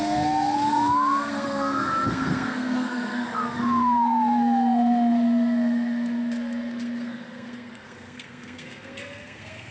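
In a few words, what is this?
siren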